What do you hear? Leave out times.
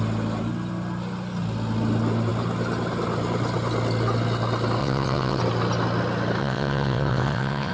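Diesel engine of a small crawler bulldozer running under changing load as it pushes dirt and rock.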